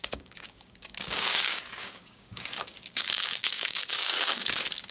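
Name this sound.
card pack wrapper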